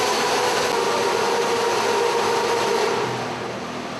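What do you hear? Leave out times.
Automated car wash gantry running with a steady machine hum.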